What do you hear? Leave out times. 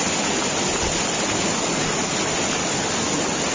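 Fast-flowing stream rushing steadily over rocks, growing slightly fainter.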